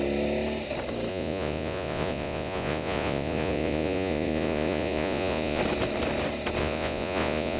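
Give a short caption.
Motorcycle engine accelerating up the gears.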